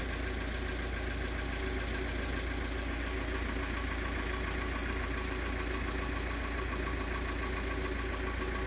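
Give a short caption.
An engine idling steadily.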